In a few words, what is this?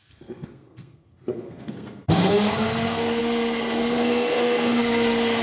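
drill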